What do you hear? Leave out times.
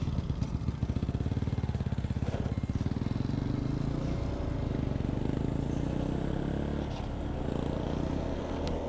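Small motorbike engine running steadily while riding, with wind rushing over the microphone.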